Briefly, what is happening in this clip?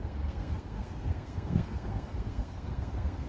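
Outdoor background noise while walking.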